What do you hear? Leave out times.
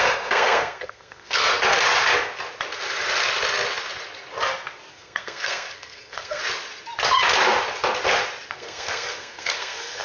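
Irregular plastic clattering and rattling of a toy car pushed and nosed by Czechoslovakian wolfdog puppies on a tiled floor, louder in a few clusters.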